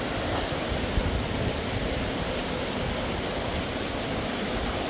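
Wind buffeting the microphone over a steady rushing noise of river water.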